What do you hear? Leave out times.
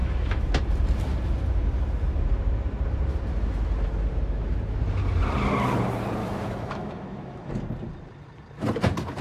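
Ambulance driving, heard from inside the rear compartment: a steady low engine and road rumble with small rattles and knocks.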